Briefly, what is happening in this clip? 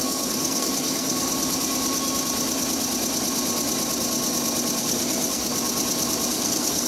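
JR 115 series electric train standing at the platform, its onboard machinery making a steady mechanical hum with a held whine.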